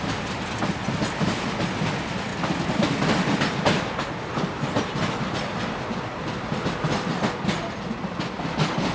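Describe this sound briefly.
Freight wagons rolling past close by: a steady rumble of steel wheels on rail, with dense clicking as the wheels run over the rail joints.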